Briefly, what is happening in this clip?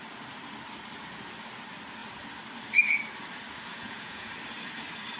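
Steady hiss of heavy rain.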